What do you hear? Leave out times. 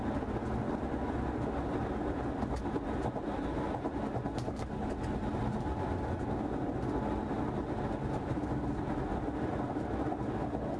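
Patrol car running at high speed on the highway, heard from inside the cabin: a steady, loud rush of engine and tyre-on-road noise.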